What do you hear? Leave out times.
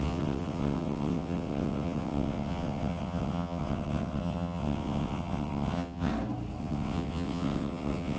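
GM LS V8 engine running steadily just after catching on its first start after a rebuild.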